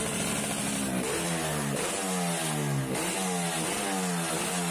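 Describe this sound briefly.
Yamaha RX-King two-stroke single-cylinder motorcycle engine heard through a YKJ aftermarket exhaust, revved in repeated throttle blips.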